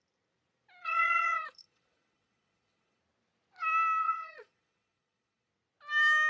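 A cat meowing three times, each meow about a second long and steady in pitch before dropping at the end, with evenly spaced pauses between them.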